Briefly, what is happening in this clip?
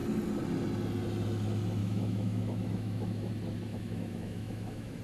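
Archer Midnight eVTOL aircraft on the taxiway, its electric motors and propellers giving a steady hum with a faint high whine that drifts in pitch.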